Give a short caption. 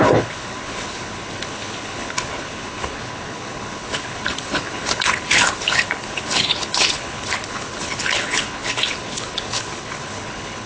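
Slime being mixed and worked by hand: scattered sharp sticky clicks.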